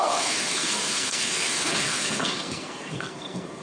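Kitchen sink tap left running while dishes are washed one at a time, a steady hiss of water that stops a little over halfway through.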